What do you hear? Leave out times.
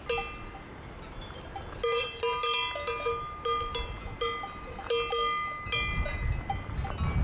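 Cowbells on alpine cattle clanking irregularly as the cows move their heads, each strike ringing briefly.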